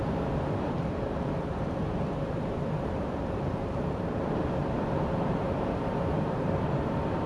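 Steady low rumble of a car ferry's engines as the ship passes close by, with a faint steady hum above it.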